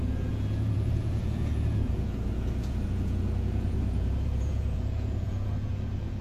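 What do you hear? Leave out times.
Karosa B961E articulated city bus heard from inside the cabin while under way: the diesel engine runs heavily under load with road rumble and a thin whine that glides in pitch.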